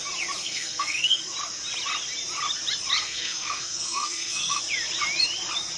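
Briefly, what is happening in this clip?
Tropical rainforest chorus.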